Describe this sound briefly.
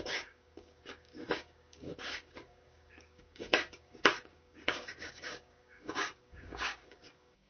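Food-preparation handling strokes.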